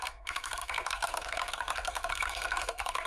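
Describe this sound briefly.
Mistel Barocco MD770 split mechanical keyboard with Cherry MX Brown tactile switches being typed on, a fast, dense run of key clacks.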